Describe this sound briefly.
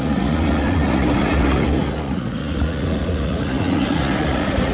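Four-wheel-drive's engine pulling under load as it crawls up a rough dirt hill track, the revs rising and falling.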